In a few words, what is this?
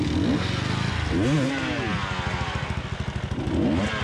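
motorcycle engine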